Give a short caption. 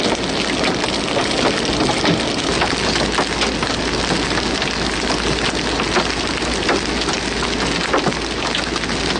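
Steady heavy rain falling, with a dense patter of sharp ticks from drops striking a hard surface close by.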